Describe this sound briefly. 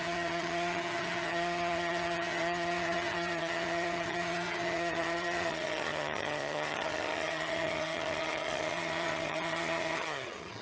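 Two-stroke Stihl chainsaw running at full throttle, cutting through a hewn log wall.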